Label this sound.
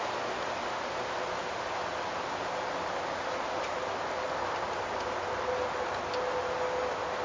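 insects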